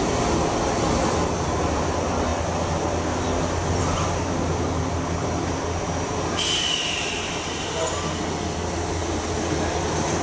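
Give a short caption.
JR West 105 series DC commuter electric train standing at the platform with a steady hum.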